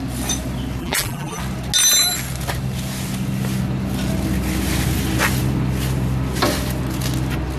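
Dry straw being pulled off a rotary tiller's blade shaft, with a loud metallic clink and brief ring about one and a half seconds in and a few lighter clicks, over a steady low hum.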